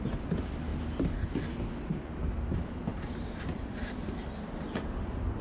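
Footsteps on a wooden deck walkway: a run of irregular knocks and clatters over a steady low rumble.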